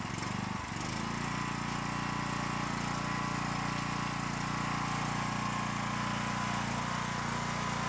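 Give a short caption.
The gasoline engine of a DR all-terrain mower (AT1, 1998) running just after it is started.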